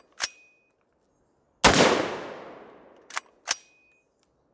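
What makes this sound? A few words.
pistol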